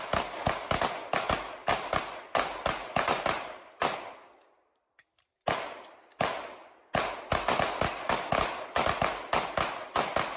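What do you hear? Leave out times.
Rapid gunfire from several shooters firing at once on a timed firing line.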